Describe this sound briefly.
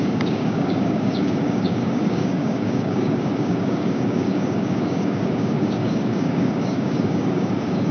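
Steady rush of a flowing river, with an insect trilling continuously in a high, rapidly pulsing tone above it.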